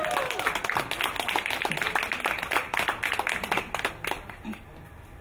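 Audience clapping to welcome performers, thinning out and stopping about four seconds in.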